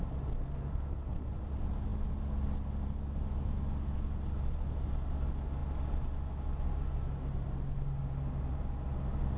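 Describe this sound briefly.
Semi-truck's diesel engine and exhaust heard from inside the cab while driving: a steady low drone whose engine note shifts a few times.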